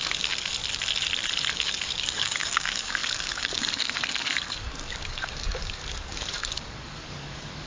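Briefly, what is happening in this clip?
Water poured in a thick stream onto a large stingray's skin, splashing on the fish and the woven mat.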